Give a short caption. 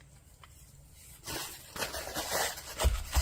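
Crumpled paper towel rubbing and rustling over a journal page, pressing down a freshly glued paper cutout, with soft thumps of the hands on the page.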